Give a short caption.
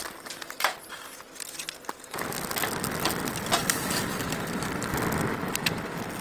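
A small wood fire being kindled with dry leaves and twigs.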